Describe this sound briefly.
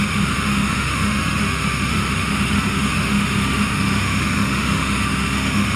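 Remos G3/600 light sport aircraft in cruise: its Rotax 912 flat-four engine and propeller droning steadily, mixed with rushing airflow, heard from outside the cabin on the wing strut.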